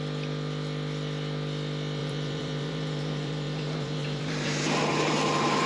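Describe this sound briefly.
Siemens EQ500 classic fully automatic coffee machine running its milk-system cleaning.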